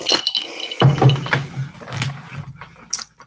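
A person drinking from a glass jar close to the microphone: gulping and swallowing sounds, then a low voiced breath out for a second or so, and a single sharp click about two and a half seconds in.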